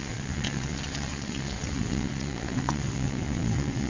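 Steady hiss of background room noise with a low hum, broken by a few faint clicks.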